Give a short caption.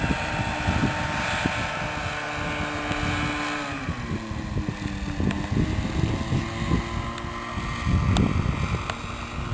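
Engine and propeller of a powered hang glider (ultralight trike) droning as it flies overhead.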